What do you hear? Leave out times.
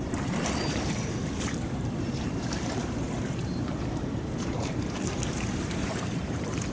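Harbour seawater lapping and splashing against the shore, over a deep steady rumble of wind and sea, with now and then a sharper slap of water.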